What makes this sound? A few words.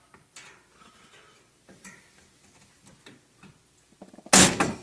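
hand tool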